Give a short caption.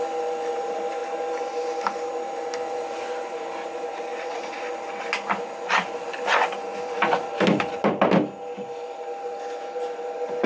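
CNC router spindle (800 W) milling through a sheet: a steady whine over harsh cutting noise.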